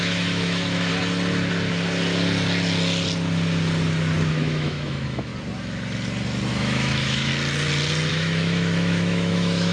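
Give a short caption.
Ford 460 big-block V8 on open headers running at steady high revs.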